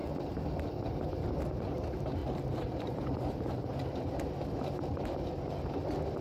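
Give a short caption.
Alpine coaster sled running along its tubular steel rail track: a steady rumble of the wheels on the rails with many small clicks and rattles.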